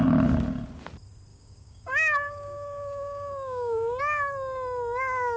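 A water buffalo's low call dies away in the first second. About two seconds in, a tabby domestic cat gives one long drawn-out meow of nearly four seconds, rising in pitch twice along the way and falling away at the end.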